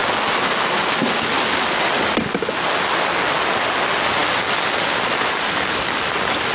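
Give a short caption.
Heavy rain falling steadily on the fabric canopy overhead, a dense unbroken hiss.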